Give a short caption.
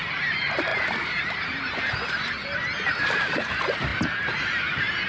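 A large flock of gulls calling continuously, many overlapping cries.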